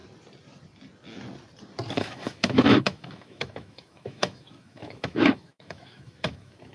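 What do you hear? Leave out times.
Irregular knocks, clicks and rustling from something being handled close to the microphone.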